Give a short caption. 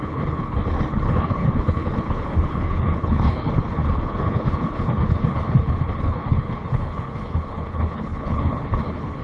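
Motorcycle riding steadily at road speed: engine and tyre rumble under wind rushing over the microphone.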